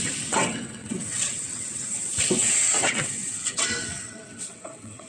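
XY-TQ-B high-speed gluing-lamination toilet paper machine running: a steady hiss with a thin high whine, broken by irregular knocks and rattles, louder in the middle.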